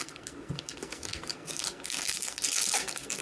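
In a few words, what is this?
foil wrapper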